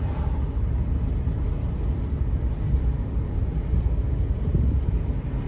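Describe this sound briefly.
Steady low rumble of a car driving, engine and road noise without a break, with a few faint short knocks.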